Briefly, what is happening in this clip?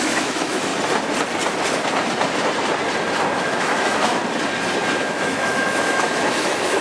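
Georgia Central freight train passing close by at speed.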